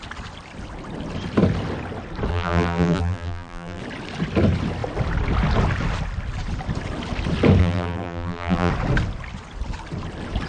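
A sculling shell under way: the oars' knock and splash come in pairs with each stroke, about every three seconds, and water rushes along the hull in between.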